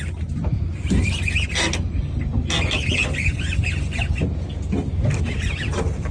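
Steady low rumble of the boat's engine idling, with scattered short high squeaks and a few sharp clicks over it while a fish is being fought on rod and reel.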